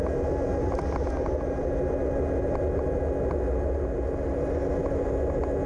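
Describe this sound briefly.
Electric bike motor whining steadily while riding, its pitch drifting slowly upward, over heavy wind rumble on the microphone.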